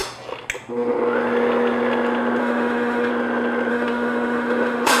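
Clicks as the stand mixer's head is lowered onto the bowl, then about a second in its motor starts and runs steadily at low speed, the beater mixing flour into cake batter. A single sharp click near the end.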